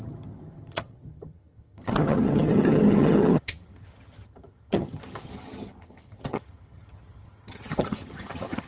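Volkswagen T5 van being worked from inside: several clunks and knocks, and a loud rattling slide of about a second and a half, a little over one and a half seconds in, that stops suddenly with a knock, as a door or window of the van moves.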